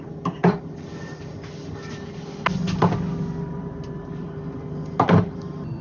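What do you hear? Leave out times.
Kitchen food-prep clatter: a kitchen knife and dishes knocking against a cutting board in a handful of short sharp knocks.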